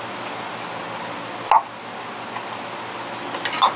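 Chef's knife knocking on a cutting board while fresh rosemary is chopped: one sharp knock a little under two seconds in, then a quick run of clicks near the end, over a faint steady hum.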